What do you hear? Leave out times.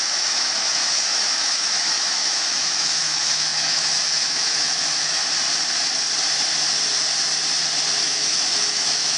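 Airbus A340-600's four Rolls-Royce Trent 500 jet engines running at low power, a steady high hiss and whine with a faint low hum.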